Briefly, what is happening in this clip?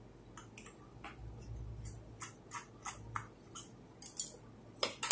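Small metal hand tools, tweezers and a precision screwdriver, clinking and tapping on a desktop as they are picked up and set down, among small handling clicks. The clicks come in irregular groups.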